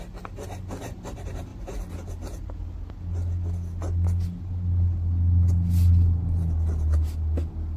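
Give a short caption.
Metal nib of a dip pen scratching across lined paper as cursive letters are written, in many short strokes with brief pauses.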